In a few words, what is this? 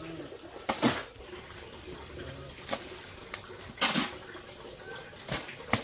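shovel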